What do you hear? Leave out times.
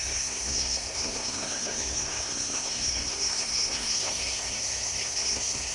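Small homemade fan, a little electric motor run off a phone charger turning styrofoam blades, running with a steady whirring hiss and a faint low hum.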